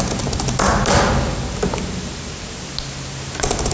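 Laptop keyboard keystrokes: a few separate taps, two about a second in, one near three seconds, and a quick cluster of three or four near the end.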